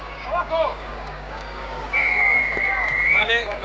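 A referee's whistle sounds one long, steady blast about two seconds in, over voices and shouting from the crowd.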